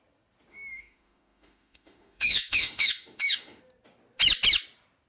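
Young parakeet squawking: a faint short whistle about half a second in, then a run of four loud, harsh calls and two more near the end. These are begging calls made with beak open at food held out to it.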